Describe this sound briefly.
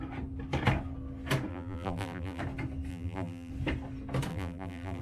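Handling noise from the hood of a 1/5-scale Losi 5T truck body as it is set in place: irregular clicks and knocks.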